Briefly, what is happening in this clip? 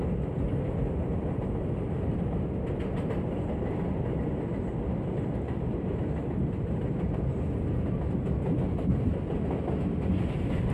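New York City Subway 4 train running on elevated track, heard from inside the car.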